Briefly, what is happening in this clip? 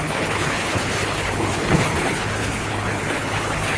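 Steady low drone of motorboat engines on the canal under a wash of water and wind noise on the microphone.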